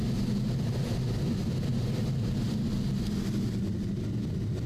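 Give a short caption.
Steady, deep rush of airflow inside a glider's cockpit in flight.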